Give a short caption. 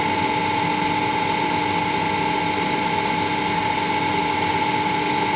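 Metal lathe running steadily with its chuck turning while cutting a .875 UNF screw thread on a shaft.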